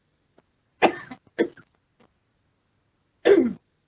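Three brief vocal sounds, about a second in, just after, and near the end, separated by silence.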